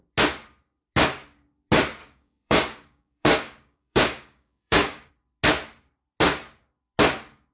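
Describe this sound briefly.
Small mallet tapping a rear main oil seal into a small-block Chevy 350's aluminium rear seal retainer.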